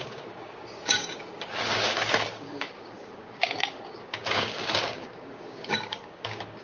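Ice cubes scooped from a bowl and dropped into clay cups, clattering and clinking in about seven separate bursts, some short and sharp, some a scraping rattle lasting half a second.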